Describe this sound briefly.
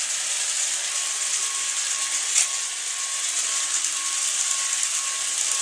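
Model E233 series 1000 electric train running along sectional track: a steady whir and rattle of its motor and wheels on the rails.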